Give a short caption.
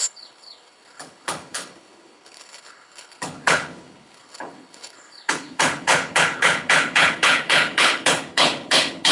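Hammer striking nails into wooden wall cladding boards: a few separate blows.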